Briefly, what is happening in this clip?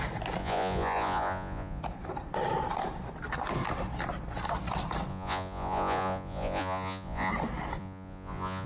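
Cardboard smartwatch packaging being opened and handled.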